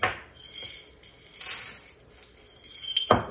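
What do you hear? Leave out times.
Glass and metal kitchenware clinking and knocking on a wooden countertop during coffee preparation.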